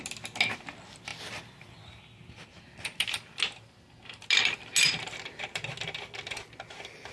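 Light metal clicks and clinks of a socket on an extension being spun by hand to run head bolts down on a Ford 352 FE cylinder head, with two louder metal clanks about halfway through.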